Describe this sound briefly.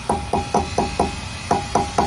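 A hammer tapping the sheet-metal grease dust cap into a front wheel hub, in short runs of quick, light metal knocks around its edge as it is seated.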